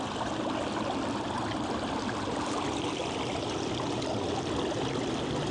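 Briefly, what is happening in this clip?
Shallow rocky creek running steadily over stones.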